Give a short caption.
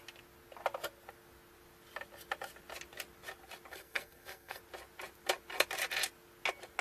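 Screwdriver backing Phillips screws out of the plastic case of a GM MDI diagnostic interface: quick irregular runs of small clicks and ticks.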